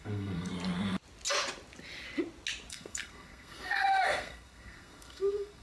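Kissing and lip smacking: a low hum, then a sharp wet smack of lips about a second in, followed by a few small smacks as the lips part and the condiment is tasted. A short voiced sound near the middle is the loudest thing.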